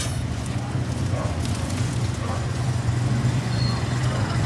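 Steady low rumble of street traffic and engines, with two sharp knocks right at the start.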